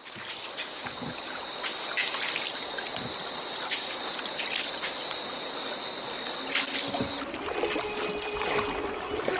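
River water lapping and trickling against a wooden boat as it is poled along, with scattered light knocks of the pole and paddle on the hull. A steady high-pitched whine runs under it and stops about seven and a half seconds in, after which a few steady lower tones come in.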